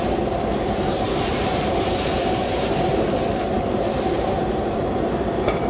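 Freshly spread dosa batter sizzling steadily on a hot dosa pan, with one small click about five seconds in.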